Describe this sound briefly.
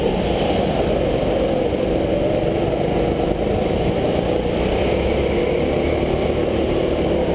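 Go-kart engine running hard through a lap, its pitch rising and falling repeatedly as the kart accelerates down the straights and slows into the corners, heard from the driver's seat through a helmet camera.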